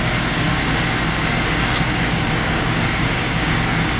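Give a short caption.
Eurotech 730-SLY CNC lathe running a machining cycle.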